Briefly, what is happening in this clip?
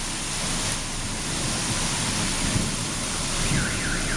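Rain pouring steadily onto a street, with a car alarm sounding over it in rapid repeated chirps.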